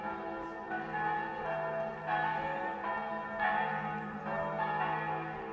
Lucca, Province of Lucca, Italy - Soundwalk
15 May 2016, ~11:00